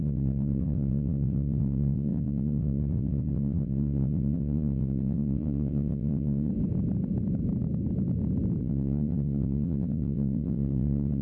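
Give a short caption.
Steady, loud cabin noise of a Boeing 737-800 climbing after takeoff: its CFM56-7B turbofan engines at climb power and the rush of air along the fuselage, heard from a window seat over the wing.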